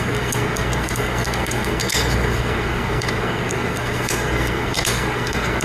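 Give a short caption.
Small scattered clicks and ticks of a screwdriver tightening the diaphragm cover screws on a Stihl MS250 chainsaw carburetor.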